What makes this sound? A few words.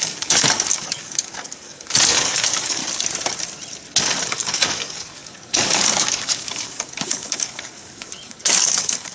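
dry brush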